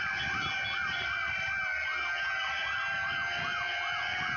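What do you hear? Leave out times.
Several fire-truck sirens sounding together.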